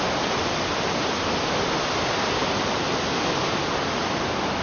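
Peguche waterfall: a tall waterfall crashing into its gorge in a steady, loud rush of white noise that does not change.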